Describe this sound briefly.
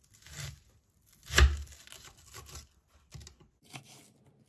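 Kitchen knife cutting a red onion on a plastic cutting board: scattered slicing strokes.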